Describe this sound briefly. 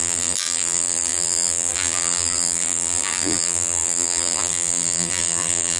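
Sharp knocks of hand tools striking a green bamboo pole as it is cut: scattered single knocks.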